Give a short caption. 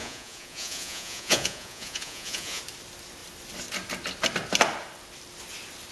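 Irregular metal clicks, knocks and scrapes as the aluminium jet pump housing is fitted onto a Yamaha F50 outboard's jet lower unit and its bolts are started by hand.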